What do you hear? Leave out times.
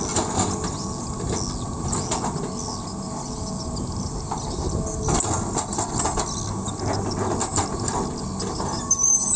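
Hitachi hydraulic excavator working soil: its diesel engine runs steadily under load while the bucket scrapes and pushes dirt, with scattered knocks.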